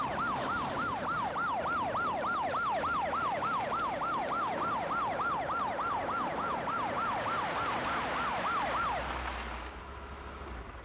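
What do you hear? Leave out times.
Emergency vehicle siren coming in on a steady rising tone.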